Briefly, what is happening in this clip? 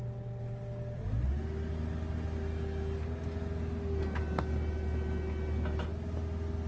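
Excavator engine and hydraulics running steadily.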